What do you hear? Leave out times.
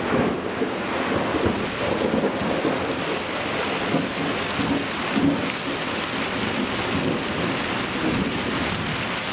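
Heavy rain falling steadily through a thunderstorm.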